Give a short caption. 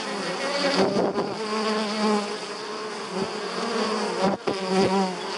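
Honeybees buzzing as they fly in and out of the hive entrance: many overlapping hums that rise and fall in pitch as single bees pass close by. A steady high-pitched tone runs underneath.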